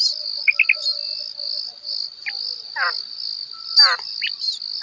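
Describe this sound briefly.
Female common quail calls: short sharp notes in runs of about six, with falling notes between the runs. They sound over a steady high insect trill.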